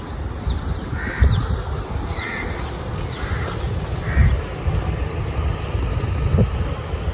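Crows cawing, short calls about once a second, over a steady low outdoor rumble with a couple of dull thumps.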